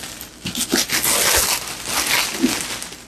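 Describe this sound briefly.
A knife slitting plastic shrink wrap on a cardboard box.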